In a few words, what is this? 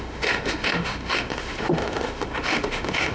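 scissors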